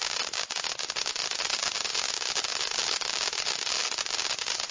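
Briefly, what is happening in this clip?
Chaos World P3077 ground fountain firework spraying sparks. It makes a steady, loud hiss packed with dense crackling.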